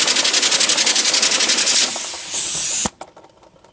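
Compressed air hissing hard from an air nozzle as it spins a fidget spinner at high speed, with a fine fast pulsing in the hiss. The hiss changes about one and a half seconds in and cuts off suddenly with a single sharp crack about two and a half seconds in. Only a few faint clicks follow.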